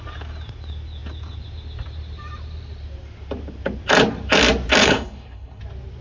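Cordless power driver driving a self-drilling roofing screw through a metal fastener strip, run in three short bursts about half a second apart.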